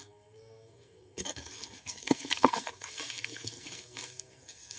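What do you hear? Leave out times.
Cardboard shipping box being handled and cleaned of loose soil.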